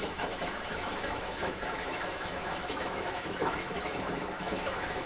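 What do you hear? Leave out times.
Mineral spirits pouring from a gallon can into an aluminum fuel cell: a steady splashing pour.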